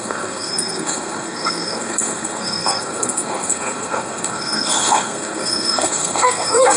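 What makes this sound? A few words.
dog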